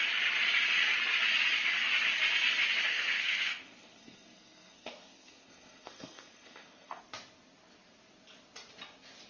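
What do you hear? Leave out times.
Powder-coating spray gun blowing chrome powder with compressed air.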